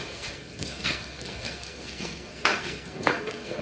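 A few soft, irregular footsteps on a ceramic-tiled floor, with quiet room tone between them.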